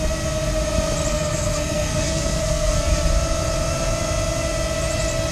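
Parrot Mambo minidrone's small electric motors and propellers whining at a steady pitch while it hovers, over a low rumble.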